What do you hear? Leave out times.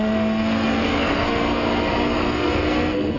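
Classic racing car's engine heard from inside the cockpit at full throttle on track, its revs rising and falling several times through the corners, with steady road and wind noise underneath.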